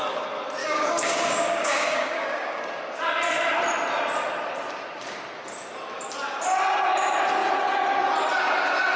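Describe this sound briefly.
Futsal ball being kicked and bouncing on a wooden sports-hall floor during play, with players shouting to each other, all echoing in the large hall.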